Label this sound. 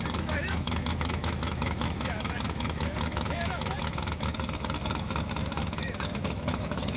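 race car engine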